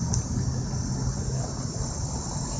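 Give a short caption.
A steady, high-pitched chorus of insects, with a few faint ticks.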